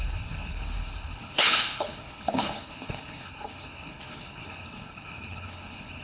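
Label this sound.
knocking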